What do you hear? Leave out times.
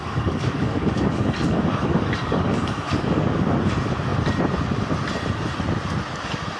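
Freight trains passing close by: Lineas class 75000 diesel locomotives running and wagon wheels rolling on the rails.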